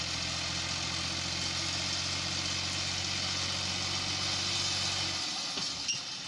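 Tractor diesel engine running steadily under heavy load, towing an overloaded trolley of straw. Its low note drops out about five seconds in, with a sharp click, and then comes back.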